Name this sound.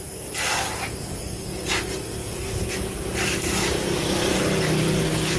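vehicle engine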